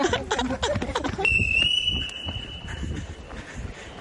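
Voices for about a second, then a single high-pitched steady tone that starts suddenly about one and a half seconds in and lasts nearly two seconds.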